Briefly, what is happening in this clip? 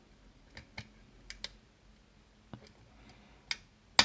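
Small, irregular metallic clicks and ticks of a lock pick working the pins of a Yale pin-tumbler cylinder under tension.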